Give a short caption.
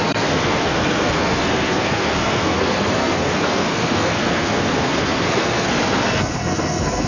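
Loud, even rushing of wind and aircraft engine noise on the microphone of an airborne camera.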